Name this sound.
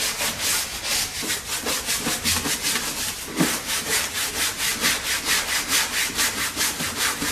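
scrubbing brush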